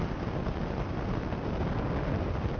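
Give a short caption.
Steady wind rushing over the microphone of a Yamaha R1 sport bike riding at speed, with the bike's inline-four engine running underneath as a faint, steady tone.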